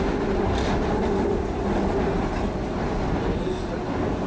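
Seoul Subway Line 2 train running at speed, heard from inside the car: a steady rumble of wheels on rail under a humming motor tone, with one sharp click about a second in.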